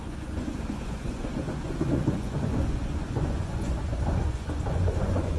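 Steady rain with a low rumble of distant thunder that builds from about a second in.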